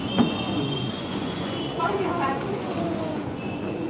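Indistinct background voices over a steady hum of shop ambience, with one sharp knock about half a second in.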